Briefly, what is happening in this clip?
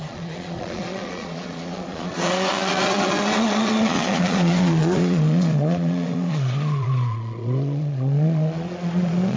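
Renault Clio RS N3 rally cars' naturally aspirated four-cylinder engines revving hard, with repeated throttle lifts and gear changes as they drive past.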